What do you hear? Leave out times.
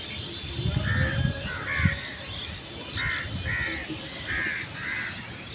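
Crows cawing in a series of short calls.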